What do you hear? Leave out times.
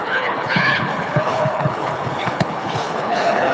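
Football match field sound.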